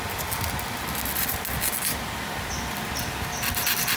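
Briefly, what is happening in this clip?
Small steel fish hook being rubbed against a sharpening stone.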